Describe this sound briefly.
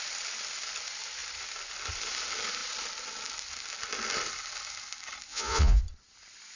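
Paintbrush bristles burning with a steady sizzling hiss, in three stretches, each begun by a sudden sharp thump.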